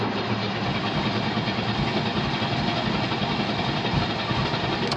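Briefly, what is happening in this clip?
Chevrolet Cavalier's flooded engine cranking and struggling to catch, heard from inside the car. The owner blames the flooding on leaky fuel injector seals.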